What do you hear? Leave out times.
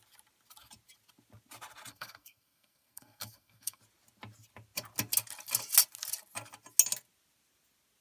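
Irregular small clicks, taps and rattles of plastic parts and wire clips as fingers work the bulbs, bulb holders and wiring inside a Mercedes W203 C-Class halogen headlamp housing.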